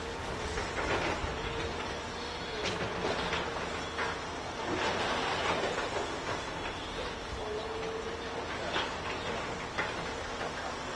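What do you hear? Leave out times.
A heavy aerial platform fire truck's engine and hydraulics running steadily. A mid-pitched whine comes and goes, with scattered metallic clanks and knocks.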